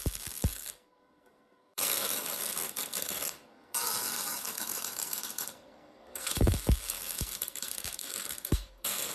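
MIG welder arc crackling and sizzling as it lays short welds on steel, in four or five bursts with brief pauses between them. A few sharp knocks come near the end.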